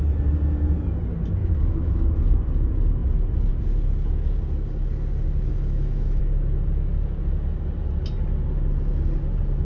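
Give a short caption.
Inside an Optare Versa single-deck bus on the move: a loud, steady low rumble of the engine and drivetrain, its note rising and falling several times, with a few sharp clicks and rattles from the body.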